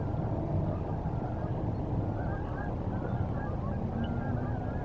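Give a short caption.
A large flock of waterfowl honking and calling continuously, many overlapping calls at once.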